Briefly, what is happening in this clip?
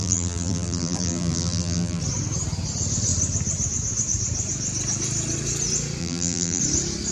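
Birds chirping repeatedly in short high calls.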